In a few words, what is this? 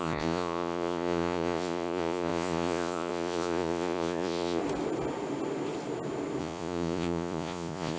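car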